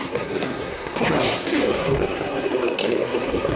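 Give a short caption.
Skis sliding and scraping over packed snow.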